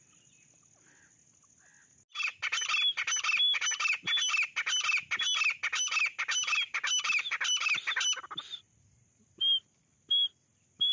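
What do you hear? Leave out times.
Female grey francolin (desi teetar) calling.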